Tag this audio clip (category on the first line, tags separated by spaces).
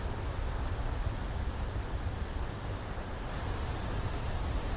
Soundscapes > Nature
alice-holt-forest field-recording meadow natural-soundscape nature phenological-recording raspberry-pi soundscape